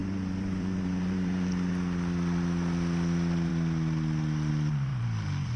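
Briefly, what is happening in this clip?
Powered parachute trike's Rotax engine and propeller running steadily at low power, its pitch sagging slightly.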